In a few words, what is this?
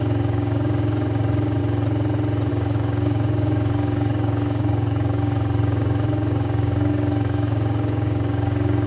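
ATV engine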